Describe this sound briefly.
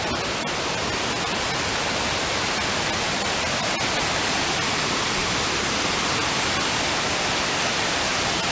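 Waterfalls and rapids of the Una river: water cascading over rock ledges in a steady, even rush.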